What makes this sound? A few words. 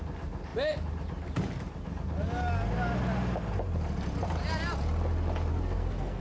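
car engine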